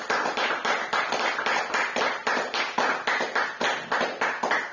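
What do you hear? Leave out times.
Small audience applauding.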